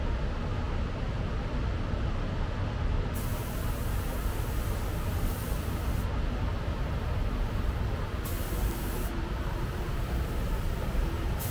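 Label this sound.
air tool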